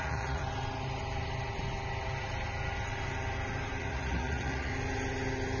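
Heavy truck-mounted crane's diesel engine running steadily, a continuous low drone.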